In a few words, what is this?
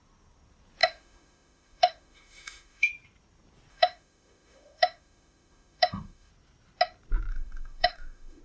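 metronome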